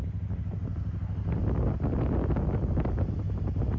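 Cruiser motorcycle engine running steadily while the bike rolls along at low speed, with wind rumbling over the microphone that grows louder about one and a half seconds in.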